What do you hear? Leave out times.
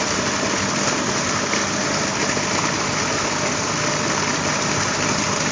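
A motor running steadily: a constant low hum under an even hiss, unchanging throughout.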